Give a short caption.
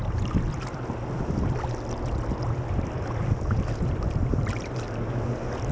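Wind buffeting the microphone over water splashing and lapping along a sea kayak's hull as it sails along. The rumble is steady, with scattered small splashes.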